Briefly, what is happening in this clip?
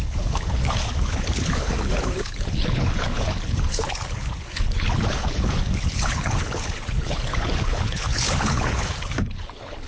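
Kayak paddle strokes splashing and water lapping at the hull, over a steady low rumble of wind on the microphone.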